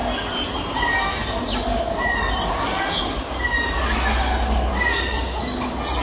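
Several birds chirping and calling, with many short high chirps and quick falling notes, and one short call repeating about once a second.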